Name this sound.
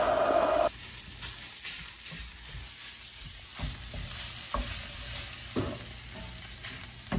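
frying sausage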